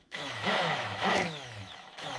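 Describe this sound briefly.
Stick blender pulsed on and off in a small batch of soap oils, mixing in green mica. It whirs in short bursts.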